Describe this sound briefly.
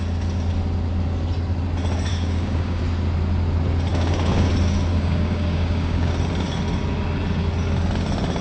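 Continuous jackhammer-like mechanical rattling over a low hum from radio-controlled model construction machinery at work.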